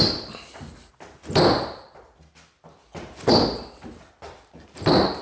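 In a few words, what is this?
thuds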